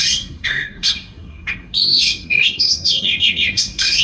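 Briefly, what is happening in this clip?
Oriental magpie-robin singing loudly: gliding whistles, rapid chattering trills and a few harsh notes, in bursts of phrases broken by short pauses.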